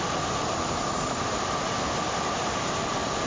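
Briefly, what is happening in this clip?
Steady low drone of a single-engine propeller plane heard inside the cockpit.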